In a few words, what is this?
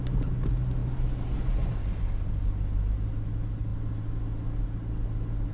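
car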